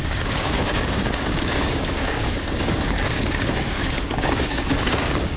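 Mountain bike rolling fast down a trail covered in fallen leaves. Tyres rumble and wind buffets the action camera's microphone, over a constant clatter of small knocks as the bike rattles over the ground.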